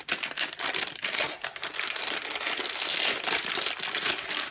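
Crinkling plastic of a Hot Wheels Mystery Models blind bag being handled and torn open by hand: a steady crackle of many small clicks, loudest about three seconds in.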